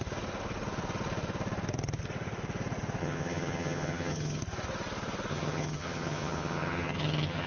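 Mini bike engine running hard as it is ridden, its rapid firing note easing off briefly every second or two and coming back.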